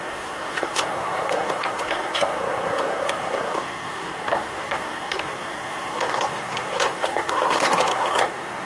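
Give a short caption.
Samsung VR5656 VCR's tape mechanism running through an eject cycle, its loading parts and cam gears clicking.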